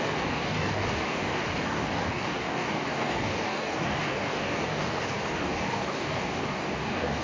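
Steady rain falling, an even hiss that holds without change.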